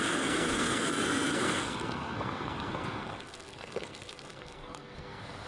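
Portable canister camp stove burner running under a pot with a steady hiss for about two seconds, then dropping away to a fainter hiss with a few small clicks.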